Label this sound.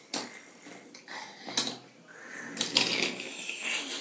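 toy train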